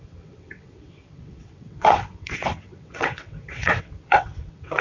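Wooden spoon stirring a wet chickpea chaat mixture in a glass bowl: quiet at first, then from about two seconds in, short squelching scrapes about two a second.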